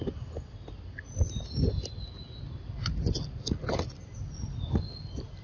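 Long-tailed macaque biting and chewing a ripe mango close up: irregular smacks and clicks of eating, the loudest about a second and a half, four and five seconds in. Birds chirp faintly in the background.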